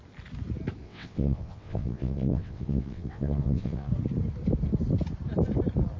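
Wind buffeting the microphone in irregular gusts, a low rumble that rises and falls.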